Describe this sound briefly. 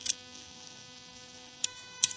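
Light metallic clicks of thin titanium pot-stand plates being slid and seated into each other's slots.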